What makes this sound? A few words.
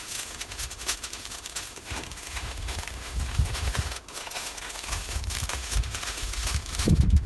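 aluminium foil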